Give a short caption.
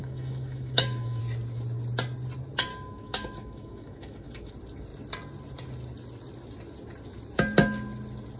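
Wooden spoon stirring a bubbling sauce in an enameled cast iron Dutch oven, over a steady low hum. A few knocks of the spoon against the pot come through.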